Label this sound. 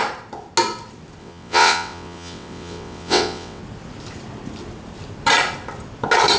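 spoon and pan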